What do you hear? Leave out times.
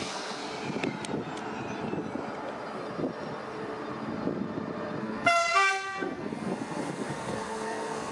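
Renfe Series 121 electric multiple unit pulling out.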